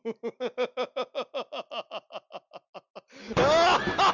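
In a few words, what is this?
laughter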